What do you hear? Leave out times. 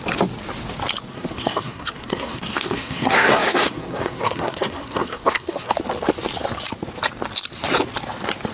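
Close-miked eating of sauce-glazed ribs.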